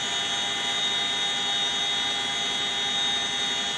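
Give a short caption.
Military helicopter heard from inside its cabin: a steady, loud drone of turbine whine and gearbox tones over rotor noise.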